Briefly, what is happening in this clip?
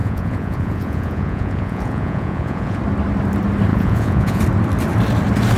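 CAF Urbos 100 tram approaching along street track: a low hum under city traffic noise, growing slowly louder as it nears.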